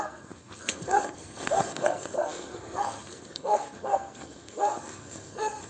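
Large dogs barking repeatedly at a person on foot with a bicycle, short sharp barks about every half second to a second.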